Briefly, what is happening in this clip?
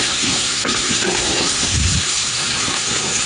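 Hot oil sizzling in a wok as fried tempeh is ladled out, with scattered clicks and scrapes of the metal ladle against the wok.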